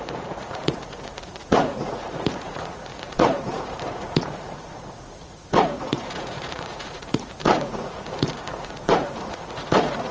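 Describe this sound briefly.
A Red Baron 'Gigantisches Sternenmeer' 19-shot consumer fireworks battery firing its shells one after another.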